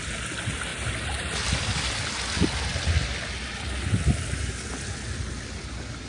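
Water running steadily in a continuous hiss, with a few soft low thumps about two and a half and four seconds in.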